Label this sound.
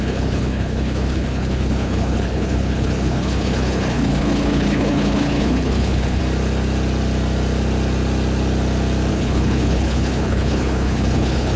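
excavator engine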